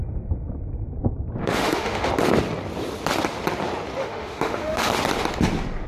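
Fireworks bursting in the air: a rapid run of sharp bangs and crackles lasting about four seconds, starting about one and a half seconds in.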